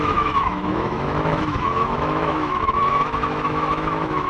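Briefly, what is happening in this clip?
A car drifting: its engine revs up and down again and again while the tires squeal continuously through the slide.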